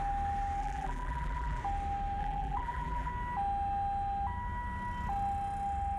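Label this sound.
siren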